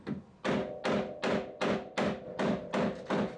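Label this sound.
hammer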